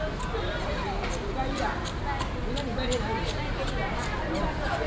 營盛黃昏市場, Guishan Dist. - evening market
Traditional market, traffic sound